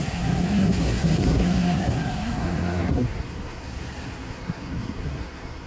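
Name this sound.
motor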